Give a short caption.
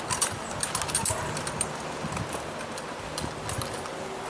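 Morgan horses walking in driving harness: faint, irregular hoof clicks and jingling of harness hardware.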